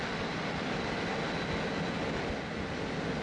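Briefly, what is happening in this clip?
A vehicle on the move: a steady low rumble of engine and road noise, with wind.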